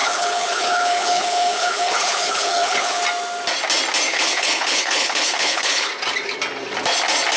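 Hydraulic forging press running with a steady whine. About three and a half seconds in, a power hammer takes over, striking hot steel in a rapid even run of blows, about four a second, to draw out the pickaroon's spike. The blows stop for about a second and then start again.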